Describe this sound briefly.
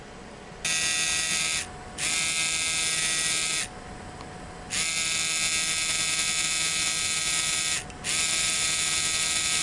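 Pen-style permanent-makeup tattoo machine running with a steady electric buzz.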